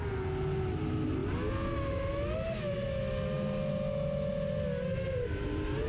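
Whine of a 230 mm FPV racing quadcopter's four brushless motors (T-Motor F40 Pro II 1600kv) spinning 6-inch three-blade props, picked up on board. The pitch falls as throttle comes off at the start, rises again about one and a half seconds in, holds for a few seconds, dips, then climbs near the end. The motors sit at slightly different pitches, with a rough rumble of wind underneath.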